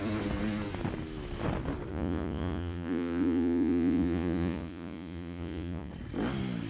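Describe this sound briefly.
Motocross bike engine on a dirt-track lap, its pitch climbing hard and falling away again and again as the throttle is opened and shut.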